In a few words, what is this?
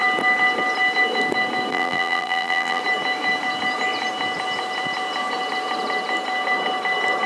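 crossing bell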